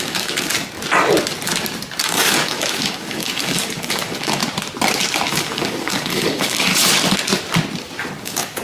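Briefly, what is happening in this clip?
Shiny red foil gift wrap and tissue paper crinkling and rustling as small hands pull it off a present. The rustles come in irregular bursts.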